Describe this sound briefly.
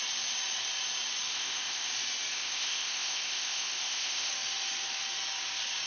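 Corded electric hair clippers running steadily as they cut short hair, a continuous buzzing hiss.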